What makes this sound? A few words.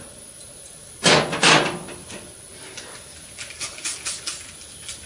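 spray bottle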